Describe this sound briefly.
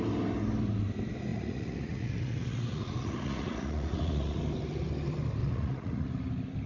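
Classic cars and bikes driving past one after another, their engines rising and fading as each goes by.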